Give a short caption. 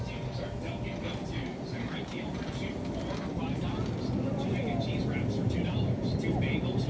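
Supermarket ambience.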